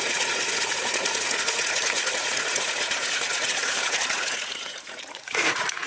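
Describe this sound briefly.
Water from a frost-free yard hydrant pouring steadily into a plastic heated chicken waterer.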